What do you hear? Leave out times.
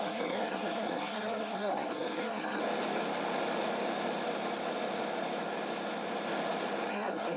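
Steady engine and road noise of a vehicle driving along at an even speed, heard from on board.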